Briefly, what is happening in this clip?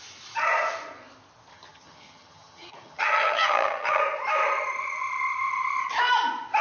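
A poodle barking and yipping over and over in high-pitched bursts.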